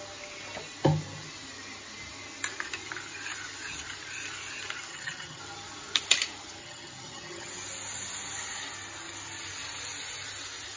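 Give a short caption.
Spiced masala paste sizzling in hot oil in a kadhai while a metal spoon stirs it, scraping and knocking against the pan.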